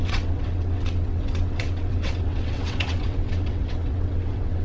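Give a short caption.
Thick banana bread batter being scraped out of a plastic mixing bowl into a paper-lined silicone loaf tin.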